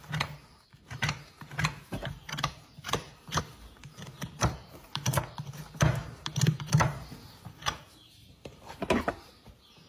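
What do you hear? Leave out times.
Farrier's rasp scraping across a horse's hoof.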